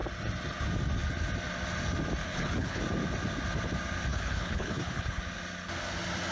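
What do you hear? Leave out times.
Amazone PH1250 mower tractor's engine running steadily at idle.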